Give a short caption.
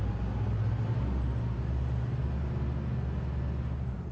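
Tour boat's engine running hard as the boat manoeuvres alongside a pier to dock.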